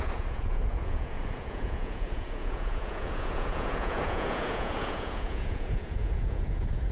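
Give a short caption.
Rough sea surf breaking and washing up on a sandy beach.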